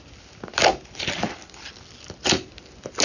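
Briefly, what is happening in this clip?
Slime squeezed and pressed by hand, giving sharp pops and crackles as air pockets burst.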